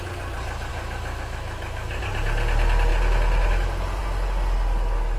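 Subaru flat-four engine idling steadily, with a deeper low rumble swelling up about two seconds in and holding.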